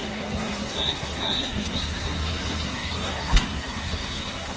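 Water trickling and lapping at a fishing boat, with a few faint high bird chirps and a single sharp knock about three and a half seconds in.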